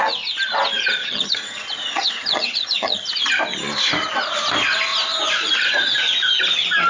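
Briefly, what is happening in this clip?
A hen clucking among a brood of chicks that peep continuously, a dense run of rapid high cheeps over the hen's lower clucks.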